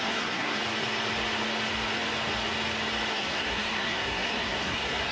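Countertop blender running at speed, puréeing mango pieces: a loud, steady whir with a constant hum beneath it, dropping off abruptly about four and a half seconds in.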